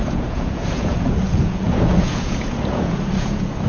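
Outboard motor of an inflatable skiff running steadily at low speed, with wind buffeting the microphone and water slapping around the hull.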